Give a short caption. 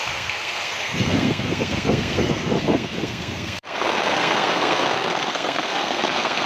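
Heavy rain falling steadily.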